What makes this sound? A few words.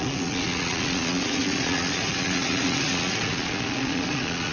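hydraulic press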